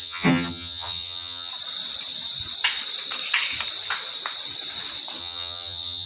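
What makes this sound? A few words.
cricket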